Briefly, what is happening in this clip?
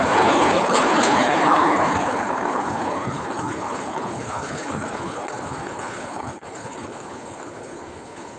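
Road traffic.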